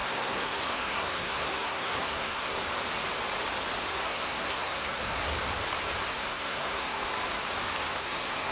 Sound effects > Natural elements and explosions
Rain in the VietNam
raindrops, weather